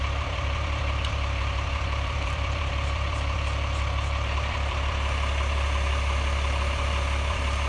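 Utility boom truck's engine idling, a steady low drone.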